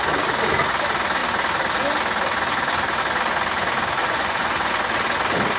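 A vehicle engine running steadily, with people's voices faintly in it near the start and near the end.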